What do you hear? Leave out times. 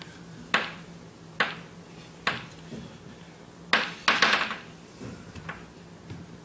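Marker writing on a whiteboard.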